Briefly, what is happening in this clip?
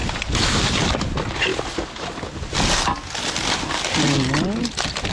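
Plastic bin bags and food packaging rustling and crinkling as gloved hands dig through a wheelie bin, with wind buffeting the microphone.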